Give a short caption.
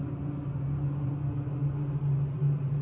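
Modernized 1970s hydraulic elevator car travelling between floors, with a steady low hum and rumble from the drive carried into the cab.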